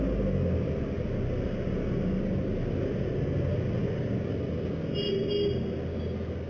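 Steady low rumble of road traffic picked up by a shop's CCTV microphone, with a brief higher tone about five seconds in.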